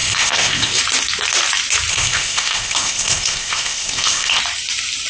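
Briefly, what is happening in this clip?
Hot oil sizzling in an iron kadai with frequent sharp crackles and pops: a South Indian tempering of mustard seeds, urad dal and green chillies frying, with broken dried red chillies being dropped in.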